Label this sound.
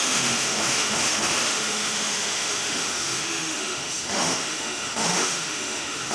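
scooter engine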